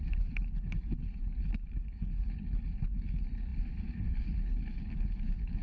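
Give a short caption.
Bicycle riding on a leaf-covered dirt forest trail: a steady low rumble of wind on the microphone and tyres on the ground, with frequent sharp clicks and rattles as the bike goes over bumps.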